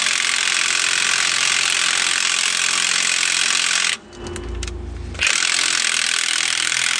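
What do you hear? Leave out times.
Milwaukee M18 cordless impact wrench hammering on a 24 mm U-bolt nut of a van's rear axle, in several long bursts with short pauses between them, working the nut loose and down its threads.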